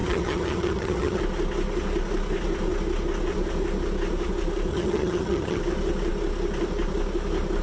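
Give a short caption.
Twin Volvo Penta marine diesel engines in an open engine bay.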